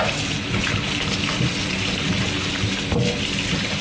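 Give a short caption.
Kitchen tap running into the sink while dishes are washed by hand.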